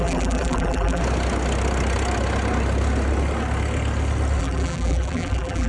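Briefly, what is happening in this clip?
Hanomag tractor's diesel engine running at close range.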